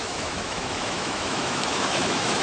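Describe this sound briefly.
Small sea waves breaking and washing up a pebble beach.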